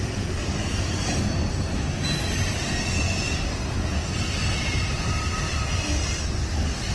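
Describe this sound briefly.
Norfolk Southern freight train rolling across a bridge.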